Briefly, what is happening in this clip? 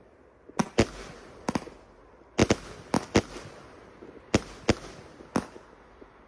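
Aerial fireworks going off.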